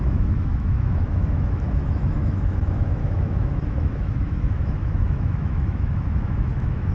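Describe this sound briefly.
Steady low rumble of wind buffeting the microphone.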